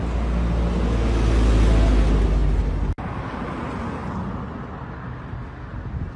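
A car passing close on a road, its engine and tyres swelling to a peak about two seconds in. The sound breaks off abruptly just after three seconds, then quieter traffic noise continues with another vehicle going by.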